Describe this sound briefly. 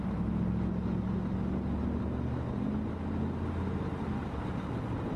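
Heavy diesel truck engines idling steadily.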